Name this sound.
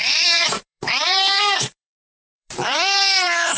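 cat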